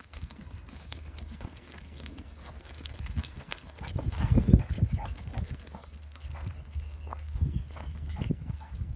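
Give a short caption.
A small flock of sheep trotting and scuffling across dry, dusty ground as a herding dog drives them.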